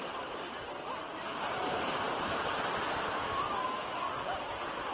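Small sea waves washing in and running up over the sand at the water's edge, swelling a little about two seconds in and easing off again.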